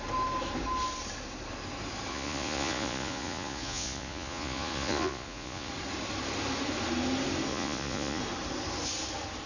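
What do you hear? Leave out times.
Steady background vehicle noise.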